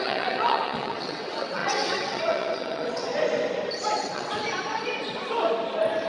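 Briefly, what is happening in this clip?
Basketball bouncing on a hard indoor court in a large, echoing hall.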